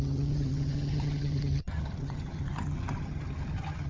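Lotus Turbo Esprit HC's turbocharged four-cylinder engine running at low revs as the car creeps across gravel; the sound drops out for an instant about two seconds in.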